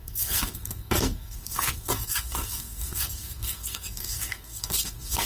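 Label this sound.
card pack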